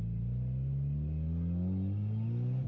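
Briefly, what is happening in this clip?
Turbocharged Honda Civic Si K24 four-cylinder heard from inside the cabin, accelerating hard.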